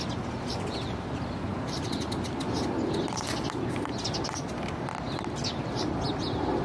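Small birds chirping repeatedly over a steady low background rumble of outdoor ambience. About halfway through, a quick run of half a dozen sharp clicks over two seconds stands out as the loudest sound.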